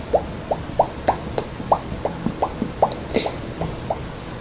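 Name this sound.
mouth pops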